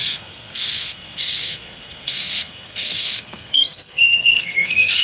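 Short raspy chirps repeating about every 0.7 s, and about four seconds in a bird's clear whistled notes that rise in pitch and then step down.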